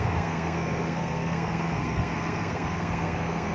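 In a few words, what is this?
machinery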